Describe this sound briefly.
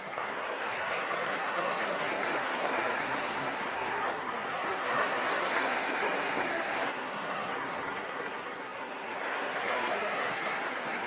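Sea surf breaking and washing over a rocky shoreline, a steady rush of foaming water that swells and eases in surges.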